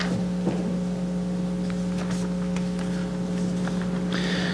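Steady low electrical hum from the microphone and sound system, with a few faint clicks and a brief rustle of paper about four and a half seconds in.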